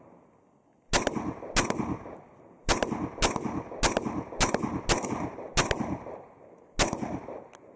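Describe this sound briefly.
Saiga AK-pattern semi-automatic rifle fired shot by shot, about two dozen rounds.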